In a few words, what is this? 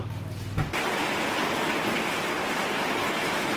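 cleaver chopping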